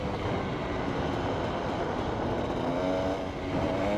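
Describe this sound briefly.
Husqvarna 300 two-stroke dirt bike engine under way on a trail, its pitch rising and falling again and again as the throttle is opened and closed, heard from a camera mounted on the bike.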